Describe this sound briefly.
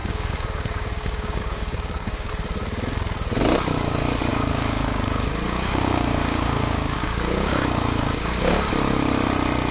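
Trial motorcycle engine running at low revs.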